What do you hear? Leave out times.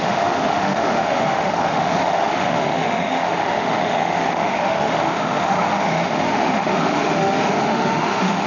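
Engines and propellers of many radio-controlled aerobatic model airplanes running together as they hang nose-up in a hover, blending into one steady, dense drone.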